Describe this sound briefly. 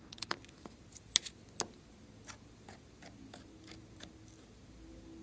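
Scattered sharp clicks and taps of small plastic cosmetic cases and caps being opened and handled.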